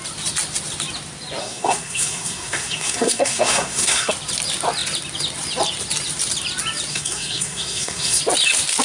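Village chickens (ayam kampung) clucking in short, scattered calls while foraging, with a louder sound near the end.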